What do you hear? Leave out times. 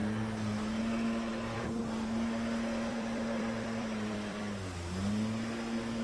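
Yamaha WaveRunner jet ski engine running at speed.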